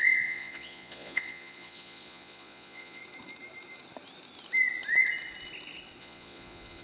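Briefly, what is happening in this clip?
Hawk-cuckoo calling.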